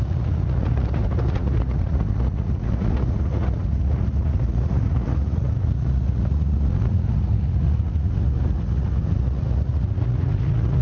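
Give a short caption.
Harley-Davidson V-twin motorcycle engine running steadily while riding, mixed with heavy wind noise on the microphone.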